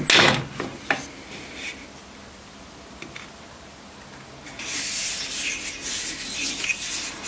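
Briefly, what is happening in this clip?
An old wooden hand plane and its bar clamps handled on a wooden workbench.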